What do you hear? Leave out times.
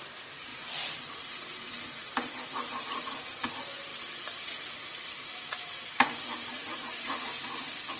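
Onion-and-spice masala sizzling as it fries in a nonstick frying pan, stirred with a wooden spatula: a steady hiss, with a few sharp knocks of the spatula against the pan.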